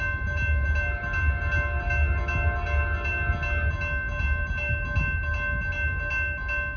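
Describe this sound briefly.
Railroad grade-crossing warning bells ringing steadily while the signals flash, over a low rumble.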